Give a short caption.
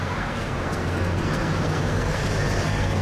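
City street traffic: cars running and passing.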